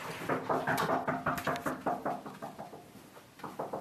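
A quick, irregular run of knocks and rattles, densest over the first two seconds and then fading.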